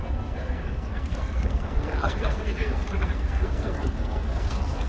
Rheinboulevard, Deutz, Köln - evening ambience at river Rhein
not yet finished Rheinboulevard, a large terrace alongside river Rhein, between Deutzer and Hohenzollern bridge. People enjoying sunset
(Sony PCM D50, Primo EM172)